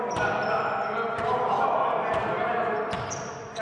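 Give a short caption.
Basketballs bouncing on a gym floor, repeated thuds that echo around a large hall, with players' voices and chatter.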